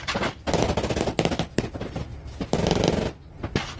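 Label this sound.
power tool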